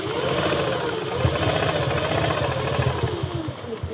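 Motorised sewing machine stitching satin fabric: a rapid needle clatter under a motor whine that rises and falls with the speed, starting at the beginning and slowing to a stop just before the end.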